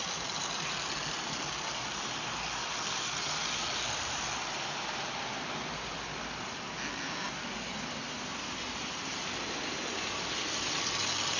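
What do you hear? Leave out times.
Standard gauge tinplate toy trains running on three-rail steel track: a steady metallic rumble of wheels and electric motors that swells several times as a train passes close.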